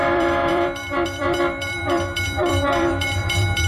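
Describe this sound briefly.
Level crossing warning bell ringing in a rapid, steady repeat as the crossing lights flash.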